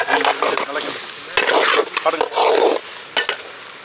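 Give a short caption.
A ladle stirring and scraping thick chicken liver masala around a metal pan as it fries and sizzles, with a few sharp clicks of the ladle against the pan.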